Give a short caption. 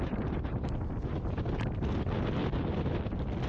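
Strong wind buffeting the microphone: a loud, gusty rumble of wind noise.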